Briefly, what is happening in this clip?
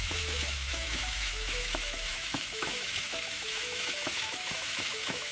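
Rice and green beans sizzling in oil in a nonstick frying pan, with a wooden spatula stirring and scraping through them in scattered light clicks over a steady hiss.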